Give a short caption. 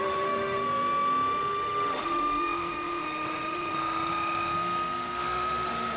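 Porsche 991.2 GT3 Cup race car's flat-six engine at high revs on full throttle, heard from inside the cockpit.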